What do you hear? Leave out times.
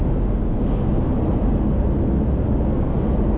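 Steady loud rumble of a moving freight train heard from inside an empty boxcar: steel wheels running on the rails and the car body rattling.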